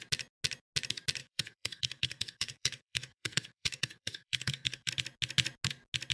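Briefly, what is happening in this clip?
Typing on a computer keyboard: a steady, rapid stream of keystroke clicks.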